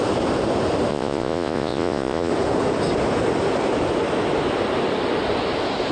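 Steady rush of ocean surf with wind, an even wash of noise that holds level throughout.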